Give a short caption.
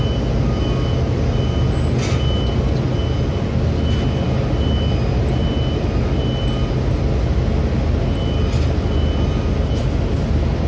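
Steady low drone of marine diesel engines.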